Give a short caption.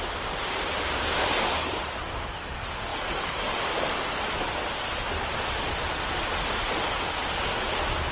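Sea surf washing steadily under strong wind buffeting the microphone, with a constant low rumble.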